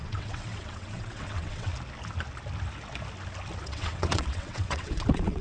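Water lapping and trickling against a kayak hull, over a steady low rumble, with a few sharp knocks near the end.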